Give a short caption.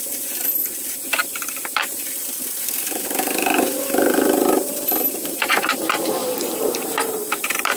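Irregular sharp clicks and light taps from a brush and hands working over a eucalyptus burl bowl mounted on a lathe, over a low steady hiss.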